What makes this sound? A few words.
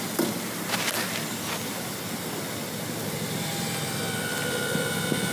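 baseball bat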